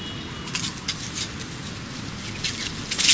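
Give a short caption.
Long-tailed macaques scrambling and wrestling on gravel strewn with dry leaves.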